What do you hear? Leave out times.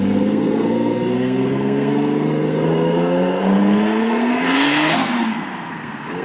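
RB25 straight-six engine in a Nissan 240SX, through an Apexi exhaust, accelerating away hard.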